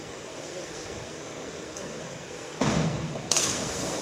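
Diving springboard thudding under a diver's hurdle and takeoff about three quarters of the way in, followed moments later by the splash of the diver entering the pool.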